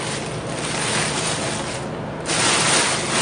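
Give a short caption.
A silver mylar foil insulating sheet rustling and crinkling as it is handled and lifted out of a cardboard box.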